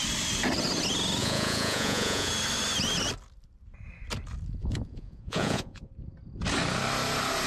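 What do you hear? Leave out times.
Cordless drill spinning a hole saw that cuts through metal diamond-plate sheet.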